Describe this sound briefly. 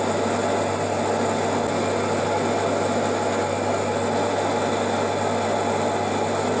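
Bench drill press motor starting and running steadily with a low hum, spinning a fire piston's metal rod while a file is held against the rod's tip to cut an O-ring groove.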